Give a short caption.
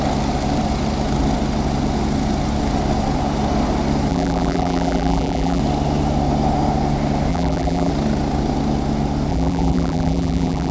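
Twin-engine helicopter with its turbine engines and main rotor running steadily on the ground.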